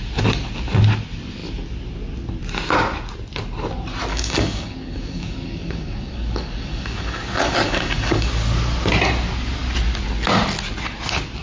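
A knife slitting the packing tape on a cardboard shipping box, with the tape and cardboard rustling and tearing as the flaps are pulled open. A couple of sharp knocks stand out, about three seconds in and near the end.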